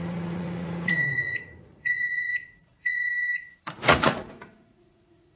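Microwave oven running with a low hum that winds down and stops as its timer runs out, then three long beeps about a second apart signalling the end of the cycle. The door latch then clunks as the door is opened.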